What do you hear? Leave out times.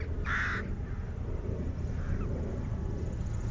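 Crow cawing.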